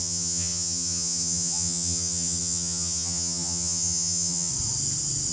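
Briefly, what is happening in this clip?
Steady insect chorus: a continuous high-pitched buzz that never lets up, heard faintly.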